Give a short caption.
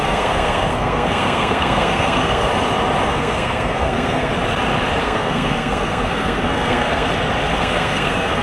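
Dense crowd hubbub of a busy open-air market, many voices blending into a steady murmur.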